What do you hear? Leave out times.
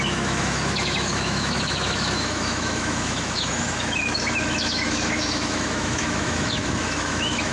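Many small birds chirping in short, quick calls, over the steady drone of a tractor engine running.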